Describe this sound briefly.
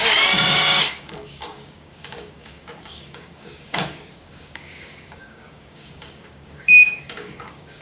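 Makita cordless drill-driver backing out the small screws of a scooter's handlebar dashboard plate.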